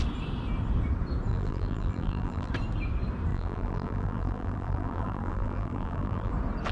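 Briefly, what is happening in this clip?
Outdoor ambience: a steady low rumble with a few faint bird chirps and three or four sharp ticks scattered through it.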